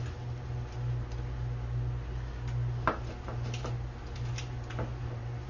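One-handed bar clamps being fitted and tightened around a two-part sand-casting mold: scattered light clicks and taps from the ratcheting clamp triggers and the jaws meeting the mold, over a steady low hum.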